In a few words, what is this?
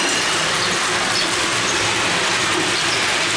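bell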